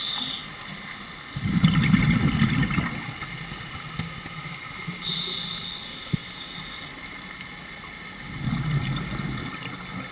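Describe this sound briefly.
Scuba diver breathing through a regulator underwater.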